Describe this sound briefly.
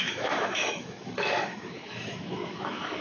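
Chopped coconut pieces dropped into an empty stainless-steel mixer-grinder jar, knocking against the metal: a few light knocks.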